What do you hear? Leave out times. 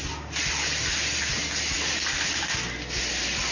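Aerosol spray-paint can hissing in several long bursts, with short pauses as the nozzle is released and pressed again.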